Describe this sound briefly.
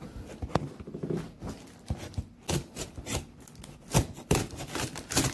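Scissors cutting and scraping through packing tape along the seams of a cardboard box, with tape tearing and cardboard crackling: a quick, irregular run of sharp clicks and rasps, with a few short lulls.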